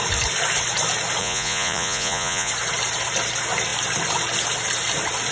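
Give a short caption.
Hot water running from a kitchen faucet into a stainless steel sink, filling it around a lidded stock pot.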